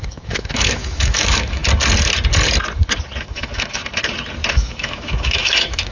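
Socket ratchet clicking in quick runs as a car wheel's lug nuts are undone, then sparser metallic clicks as the loosened nuts are turned off by hand, with one sharp click near the end.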